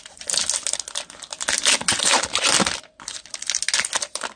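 Foil wrapper of an Upper Deck hockey card pack being torn open and crinkled by hand: a dense crackling of the foil, with a brief pause about three seconds in.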